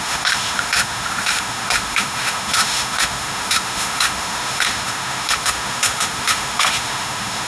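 Hand-stitching leather: a run of small sharp clicks and taps, irregular, about two a second, as needle and thread are worked through the stitching holes and the leather is handled. Near the end, two louder sharp snips as thread snips cut the thread.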